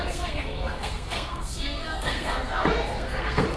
瑞芳鴨肉麵, Xinfeng Township - The duck noodle shop
The duck noodle shop, The waiters chatted with each other